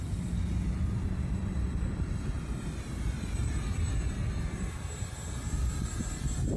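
Electric motor and propeller of a Radian XL RC glider whining faintly, the pitch bending as the plane passes overhead, over a low wind rumble on the microphone. A short loud thump near the end.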